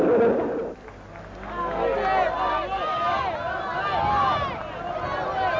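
A noisy stretch of crowd sound for about a second. After a brief dip, several raised voices talk over one another for a few seconds, with crowd noise behind them.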